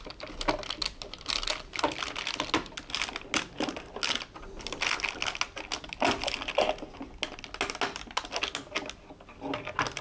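Rapid, irregular clicking and rattling of hard plastic as a washing machine circuit board is handled and pressed into its plastic control panel housing.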